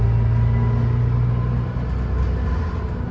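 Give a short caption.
Dennis Trident double-decker bus heard from inside the passenger deck, its diesel engine pulling away and changing gear. The engine note swells and steps in pitch several times as the bus speeds up and slows.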